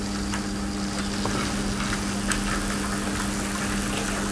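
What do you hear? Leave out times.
Märklin H0 model train of a BR 220 diesel locomotive and coaches running on metal M-track.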